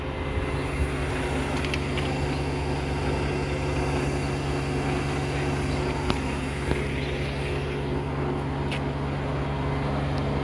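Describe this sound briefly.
Truck engine idling steadily, an even low hum that holds the same pitch throughout, with a few faint clicks.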